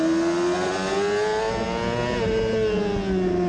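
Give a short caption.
Sport motorcycle engine heard onboard at racing speed. Its pitch climbs and falls over and over as the bike accelerates and slows through the corners, with a couple of sharp drops in pitch, over a steady rush of wind.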